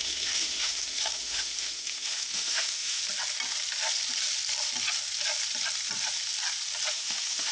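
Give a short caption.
Diced shrimp and garlic sizzling in oil in a nonstick frying pan, with a spatula stirring and scraping through them and clicking against the pan many times.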